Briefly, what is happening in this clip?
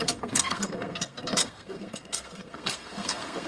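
Homemade miniature hand pump worked up and down by its handle: a fast, irregular run of small clicks and rattles. Water trickles from its spout into a small pool.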